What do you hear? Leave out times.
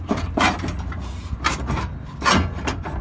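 Volkswagen Beetle rear bumper being pulled off backwards, its mounting brackets scraping and clunking out of the body in a run of irregular knocks.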